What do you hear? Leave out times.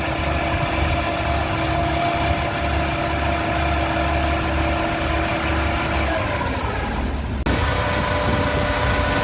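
Municipal tanker truck's diesel engine running steadily as it powers a hose spraying disinfectant, with an even hiss of the water jet underneath.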